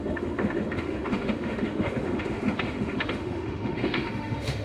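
Vehicle engine idling steadily, with scattered light clicks and rustles on top.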